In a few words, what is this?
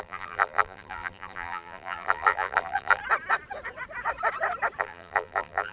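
sled dogs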